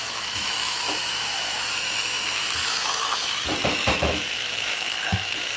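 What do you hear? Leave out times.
Electric toothbrush running in a mouth during brushing, a steady high-pitched buzz.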